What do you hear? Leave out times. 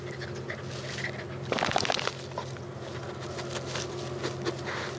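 A Jack Russell terrier panting over a steady low hum.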